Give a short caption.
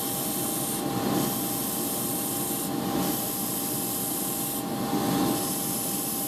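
Airbrush spraying thinned clear lacquer as a gloss top coat.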